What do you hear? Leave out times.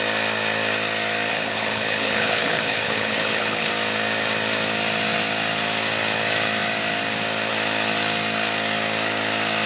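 Small gold dredge's motor running steadily, with a continuous wash of water noise over it.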